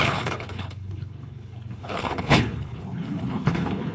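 Cardboard medicine boxes handled in a drawer: a short scraping rush near the start and a sharp knock about halfway through, over a low steady hum.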